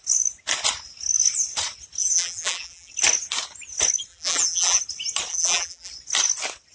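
Short-handled hand hoes striking and chopping into field soil, a quick, irregular run of strikes about two or three a second from more than one worker, with high insect chirps repeating between them.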